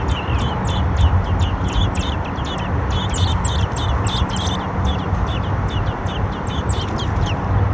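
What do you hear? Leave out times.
American robin nestlings begging for food.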